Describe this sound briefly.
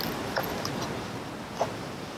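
Page of a picture book being turned by hand, faint: a few soft paper clicks and taps.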